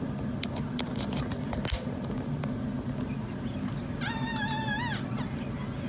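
A newborn Miniature Schnauzer puppy lets out one short, wavering high-pitched squeak about halfway through, over a steady low hum. A single sharp click about one and a half seconds in is the loudest sound.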